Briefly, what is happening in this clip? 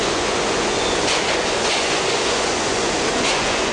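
New York City subway train pulling out of an underground station and running along the platform: a loud, steady rumble of steel wheels on rail.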